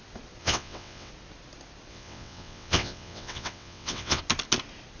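Keys tapped on a computer keyboard while numbers and labels are entered into a spreadsheet. One keystroke comes less than a second in, then a pause of about two seconds, then several quick runs of keystrokes.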